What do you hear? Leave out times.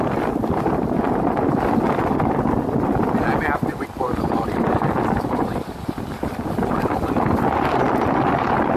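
Wind noise on the microphone and road noise from a slowly moving car.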